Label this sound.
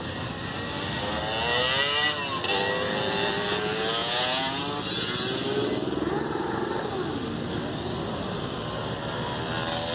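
motorcycle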